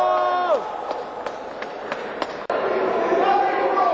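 A man's long shouted call, held level and then dropping off about three-quarters of a second in. A quieter stretch follows with a few sharp clicks and knocks, then voices rise again in the second half.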